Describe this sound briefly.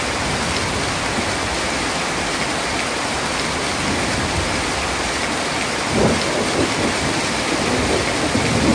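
Heavy rain falling steadily, with thunder rolling over it.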